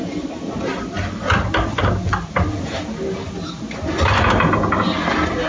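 Wooden peg puzzle boards clattering against a wire puzzle rack and shelf as one is pulled out: a series of light knocks, then one loud knock about four seconds in.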